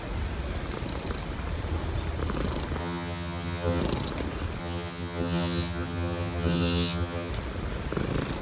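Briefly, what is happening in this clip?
Calico cat purring softly while being stroked.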